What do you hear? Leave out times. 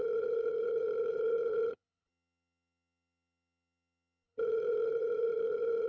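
Telephone ringback tone, the ringing a caller hears while the called phone rings unanswered.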